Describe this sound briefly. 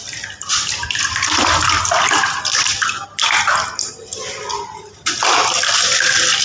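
Gritty sand-cement crumbled between the fingers, the grains pouring and pattering down into a plastic bucket.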